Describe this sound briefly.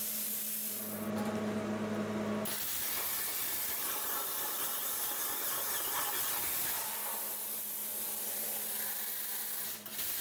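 Handheld plasma cutter torch hissing steadily as it cuts steel plate by hand, finishing a cut that the CNC left incomplete.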